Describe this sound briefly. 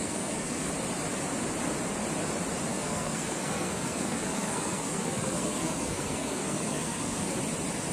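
Steady rushing of fast whitewater pouring through an artificial slalom kayak channel, fed by river water that is dammed and diverted into it to make the current strong.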